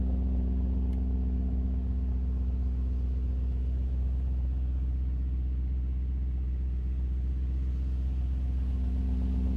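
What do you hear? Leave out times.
Lamborghini Urus's twin-turbo 4.0-litre V8 idling steadily.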